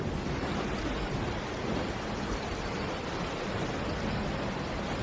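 Steady heavy rain with a low rumble of thunder.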